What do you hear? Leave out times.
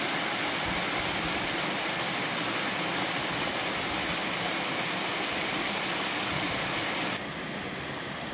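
Mountain stream water rushing steadily over a two-tiered sliding cascade on bare bedrock slabs, an even hiss of falling water.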